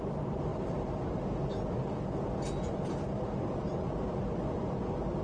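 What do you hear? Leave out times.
Steady low cabin roar of a Boeing 777-300ER airliner in flight, with a few faint short clicks scattered through it.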